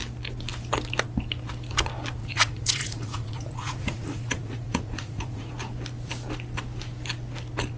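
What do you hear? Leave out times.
Close-miked chewing of a crunchy protein cookie: many small crisp crunches, with a few louder crunches now and then. A steady low hum runs underneath.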